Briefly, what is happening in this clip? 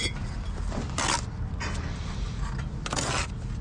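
Steel brick trowel working mortar and laying bricks: repeated scrapes of the blade and sharp clinks and taps as bricks are set down and tapped in, a few of them ringing briefly. A steady low rumble runs underneath.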